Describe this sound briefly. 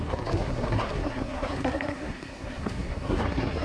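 Mountain bike descending rocky dirt singletrack: wind rushing over the camera microphone mixed with the tyres rolling over dirt and rock, and frequent knocks and rattles from the bike as it hits rocks.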